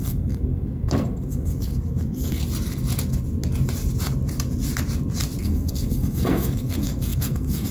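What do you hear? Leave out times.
Flattened cardboard strips from paper towel and toilet paper rolls being threaded through a woven basket and bent by hand, giving faint scratchy rubbing and many small clicks over a low steady hum.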